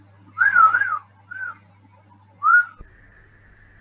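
Three short whistled notes at about the same high pitch: a wavering one about half a second in, a brief one, then a rising one near the three-second mark. A faint steady tone and hiss come in just after.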